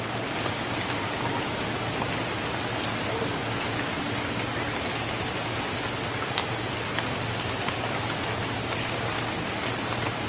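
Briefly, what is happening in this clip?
Steady hiss of rain, with scattered sharp drop ticks.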